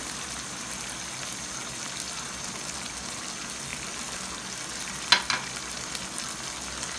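Mutton karahi sizzling steadily in hot oil in a karahi, with two sharp knocks close together about five and a half seconds in.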